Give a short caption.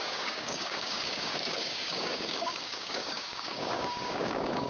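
Wind buffeting the microphone and water rushing and spraying off the hull of a foiling A-Class catamaran, with several louder surges of spray.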